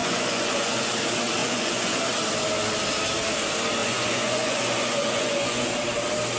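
Pack of IAME Bambino karts' small two-stroke engines running together on a warm-up lap: a steady hum with several engine notes overlapping.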